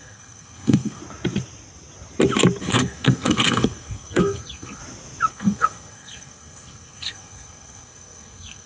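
A quick run of sharp knocks and clicks about two and a half to four and a half seconds in, over a steady high insect drone in the trees. A few faint, short, downward-sliding bird whistles come in the second half.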